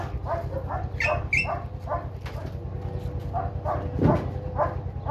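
Dog giving short, repeated barks and yips, about two or three a second.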